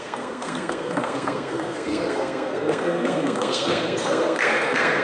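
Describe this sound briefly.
Celluloid-plastic table tennis ball being struck back and forth in rallies: rapid sharp clicks off the rubber-covered bats and the table top, echoing in the hall.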